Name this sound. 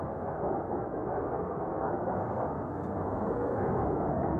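jet engine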